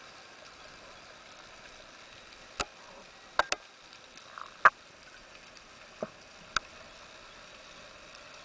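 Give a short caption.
Underwater sound through a speargun-mounted camera.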